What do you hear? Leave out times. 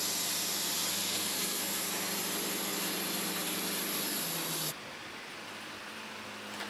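Wood-Mizer portable sawmill running steadily, its engine driving the band blade through a juniper log.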